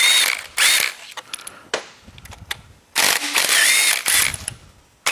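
Cordless Snap-on power tool with a socket spinning out the oil pump bolts, in several short whirring runs whose pitch rises and falls as the motor spins up and stops, with small metallic clicks between them.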